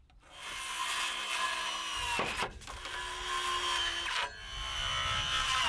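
Handheld circular saw running and cutting across a wooden board: a steady motor and blade whine over dense sawing noise, starting about half a second in, with two brief breaks about two and a half and four and a half seconds in.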